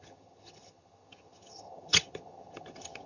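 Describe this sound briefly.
Clear plastic multi-compartment slime container handled and its lid opened: a string of sharp plastic clicks and crackles.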